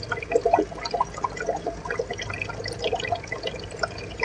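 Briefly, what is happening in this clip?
Water trickling and bubbling in an aquarium tank: a steady, dense run of small drips and plops.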